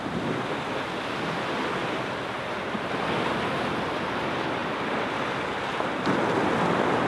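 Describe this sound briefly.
Small waves breaking and washing up a sand beach, coming in swells that rise and ebb.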